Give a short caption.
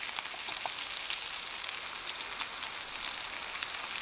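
Burger patties and sliced red onion sizzling in a camping frying pan over an alcohol stove, the heat too high to regulate, with scattered small clicks and scrapes as a utensil stirs them now and then.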